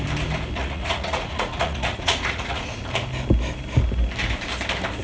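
Scattered light clicks and taps from makeup and a makeup brush being handled, with two soft thumps about three and a half and four seconds in.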